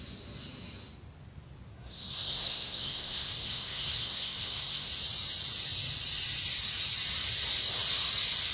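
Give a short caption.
A woman's long, steady hissed 'sss', the healing sound of the Metal element in Do-In, made while slowly breathing out.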